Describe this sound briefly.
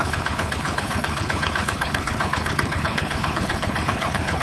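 Kubota RT155 single-cylinder diesel engine of a walking tractor with rotary tiller, running steadily with a fast, even chug.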